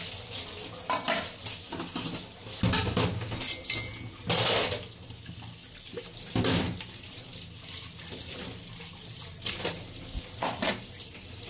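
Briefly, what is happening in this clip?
Tap water running into a stainless steel sink as dishes are rinsed by hand, the stream splashing off bowls.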